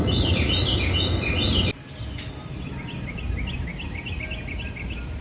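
Songbirds chirping in repeated short notes over a steady low rumble. About one and a half seconds in, the rumble drops away abruptly, and a quick run of chirps follows over a quieter background.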